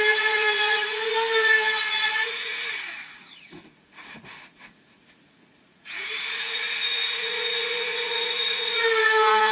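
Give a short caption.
Compact trim router running with a steady high whine as it cuts along the edge of a wooden tabletop, its pitch wavering slightly under load.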